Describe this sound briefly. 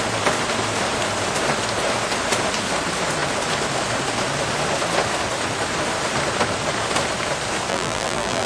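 Steady rain falling, a constant even hiss with scattered sharper drop ticks on nearby surfaces.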